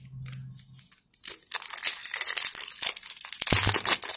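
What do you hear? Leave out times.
A foil trading-card pack being torn open by hand.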